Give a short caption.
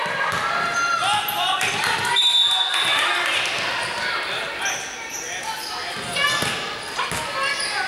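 A basketball bouncing on a hardwood gym floor during play, with many voices of players and onlookers echoing in the large hall. A few high-pitched held tones cut through.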